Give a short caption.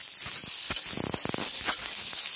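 Green chillies sizzling as they roast on a hot flat griddle (tava).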